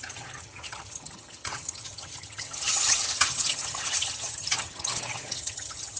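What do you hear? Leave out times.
Coated catfish fillets deep-frying in hot oil in a pan: a steady sizzle full of fine crackling pops.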